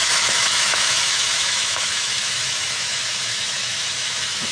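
Baby bok choy dropped into a hot wok of rendered steak fat and garlic, sizzling loudly. The hiss starts suddenly, eases off slowly, and carries a few small pops.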